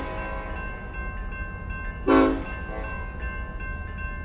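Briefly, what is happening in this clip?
Union Pacific SD70ACe locomotive horn sounding the grade-crossing signal as the train approaches.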